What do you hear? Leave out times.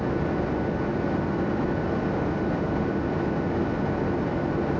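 Steady airliner cabin noise in flight: a constant drone of jet engines and airflow, with a thin steady whine above it.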